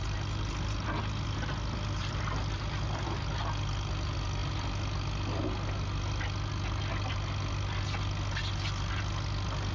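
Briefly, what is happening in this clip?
Farmall B tractor engine running steadily under load as it pulls a weight sled, with scattered clicks and clanks from the sled.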